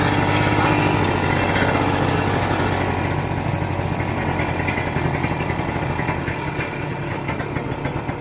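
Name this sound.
snowmobile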